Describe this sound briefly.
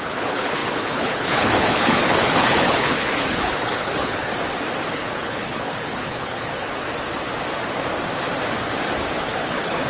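Pacific surf washing through a narrow rocky cove: a steady rush of water.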